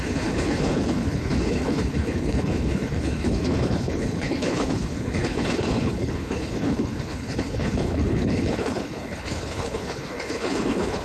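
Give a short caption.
BNSF freight train passing: a continuous rumble of railcar wheels rolling on the rails, with clatter from the passing cars and faint high steady wheel tones above it.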